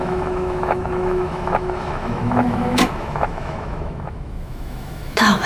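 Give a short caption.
A record playing on a vertical turntable: slow held notes that step up in pitch, over a soft regular tick.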